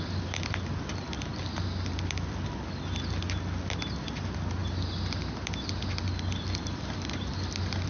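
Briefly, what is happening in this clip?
Sparse crackling and popping of a wood campfire burning under a cooking grill, over a faint low hum.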